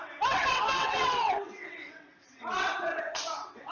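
Men shouting and cheering in excitement: two long, loud shouts, the first about half a second in and the second near the three-second mark, with a short lull between.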